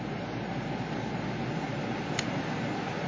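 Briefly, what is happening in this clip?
Steady running noise of a Kintetsu Ikoma Line commuter train heard from inside the carriage: an even rumble of the car rolling on the rails.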